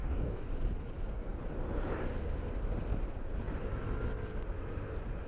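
Wind rushing over the microphone with the steady low drone of a Yamaha NMAX 155 scooter riding over a deeply rutted road.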